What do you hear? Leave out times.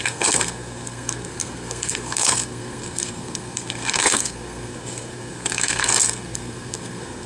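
Clear plastic sleeve pages of a ring-binder album crinkling as they are handled and turned.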